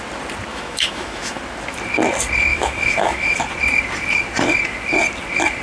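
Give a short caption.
Close-miked eating: chewing and biting food, with scattered small clicks and smacks.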